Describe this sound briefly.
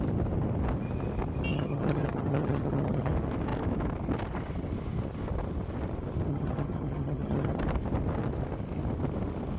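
Steady wind rush buffeting the microphone of a moving open vehicle, over a low rumble of engine and road noise.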